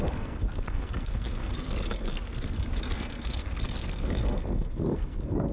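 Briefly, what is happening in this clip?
Dartmoor Primal 29er hardtail mountain bike riding fast down a dirt trail: wind buffeting the action camera's microphone over the rumble of the tyres and the rattle of the bike.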